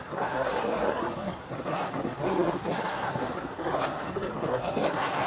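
Handheld gas blowtorch running, its flame playing over grated cheese to melt and brown it: a continuous noisy roar that wavers in level, with street noise mixed in.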